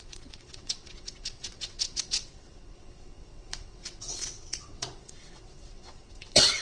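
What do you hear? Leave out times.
Light rustling and rapid clicking from handling the cloth doll and its fabric.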